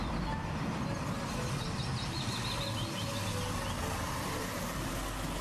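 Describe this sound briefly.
Mercedes-Benz articulated truck with a curtainsider trailer driving slowly through a turn and past close by, its diesel engine running steadily.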